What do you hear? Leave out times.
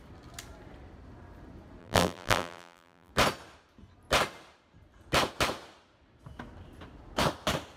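Gunshots in a string of about fifteen sharp, loud reports, many fired as quick pairs.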